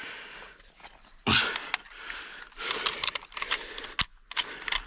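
Handling noise: a run of small clicks and rattles with rustling, a louder knock about one and a half seconds in, and heavy breathing.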